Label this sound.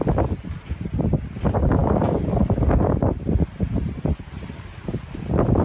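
wind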